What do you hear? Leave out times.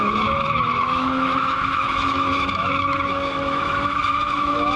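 BMW saloon doing donuts with its rear tyres spinning and squealing.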